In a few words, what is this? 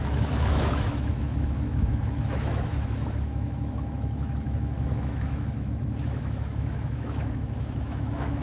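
waves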